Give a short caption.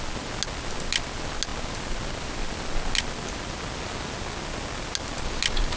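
Computer mouse clicks.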